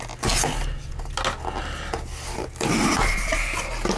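Trading-card packaging being handled and opened: rubbing and scraping, with several sharp clicks and knocks, the loudest about three seconds in.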